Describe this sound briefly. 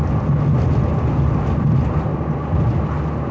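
1985 Cadillac Cimarron heard from inside the cabin while cruising: a steady low engine and road rumble that swells and eases slightly with the driving.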